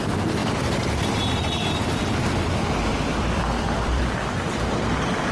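Wind buffeting the phone's microphone as a steady rumbling noise, with faint road traffic behind it.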